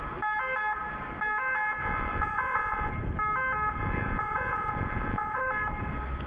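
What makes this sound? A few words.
siren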